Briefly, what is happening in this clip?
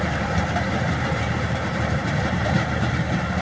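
Tractor engine running steadily while its mounted grass-cutting machine chops through tall fodder grass, a dense continuous mechanical noise.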